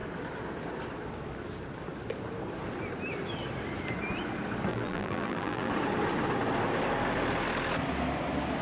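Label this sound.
vehicle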